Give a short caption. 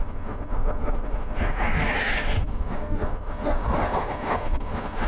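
Wind buffeting the microphone and tyre rumble from an e-bike riding along a paved path, with car traffic passing on the road alongside. Occasional short knocks come from the bike rolling over bumps.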